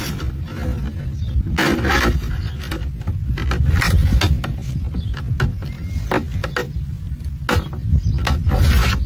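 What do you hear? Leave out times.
Scissors cutting through a clear plastic bottle: irregular sharp snips and crackles of the plastic, over a steady low rumble.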